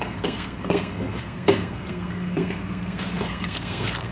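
Close-up eating sounds: chewing and biting food held in the fingers, with a few sharp crunchy clicks and mouth smacks, the loudest about a third of the way in.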